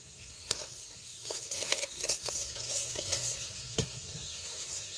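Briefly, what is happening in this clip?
Cardboard speaker box being handled and opened: scattered rustles, scrapes and light taps.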